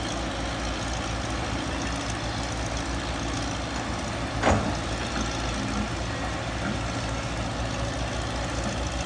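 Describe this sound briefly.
Hydraulic excavator's diesel engine running steadily with a low rumble.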